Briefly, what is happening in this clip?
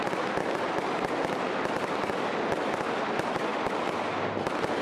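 Cake fireworks firing in rapid, unbroken succession: a dense stream of launch shots and bursting shells with crackle.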